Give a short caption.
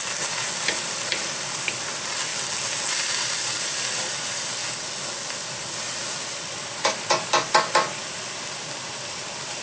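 Mixed vegetables sizzling as they stir-fry in a hot 14-inch carbon steel wok, turned with a bamboo spatula; the sizzle eases slightly as it goes.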